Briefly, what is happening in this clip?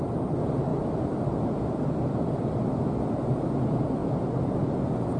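Steady low rumble of the Shin Nihonkai ferry Hamanasu's engines mixed with the rush of water churned white by its propellers alongside the quay as the ship gets under way.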